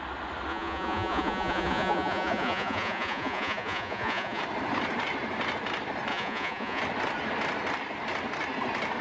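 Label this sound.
train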